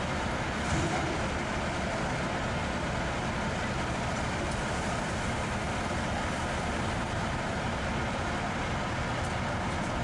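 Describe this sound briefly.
Diesel engines of a Caterpillar hydraulic excavator and a dump truck running steadily while the excavator loads the truck.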